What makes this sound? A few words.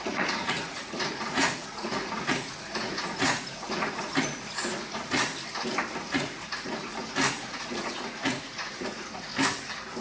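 hit-and-miss engine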